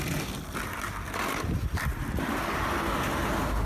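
Skateboard tail scraping on asphalt as the board is dragged by its nose, with a few sharp knocks of the board on the ground.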